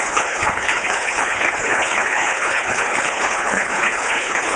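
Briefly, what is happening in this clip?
Audience applauding, many hands clapping at once.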